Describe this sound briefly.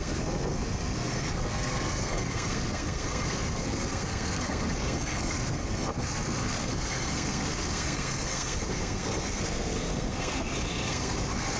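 Yamaha R15 V3's 155 cc single-cylinder engine cruising in sixth gear at around 45–60 km/h, under heavy wind rumble on the microphone and road noise.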